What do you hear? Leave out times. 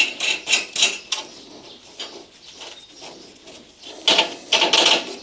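A steel threaded rod and nut clicking and rattling against the perforated steel plates of a welding table as the rod is worked through the holes and the nut is spun on.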